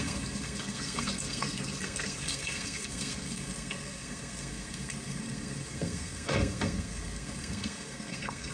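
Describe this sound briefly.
Water dripping and splashing in a sink, with many small clicks and plinks.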